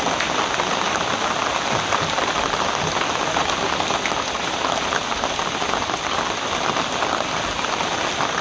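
Steady rain falling, an even hiss with scattered ticks of drops.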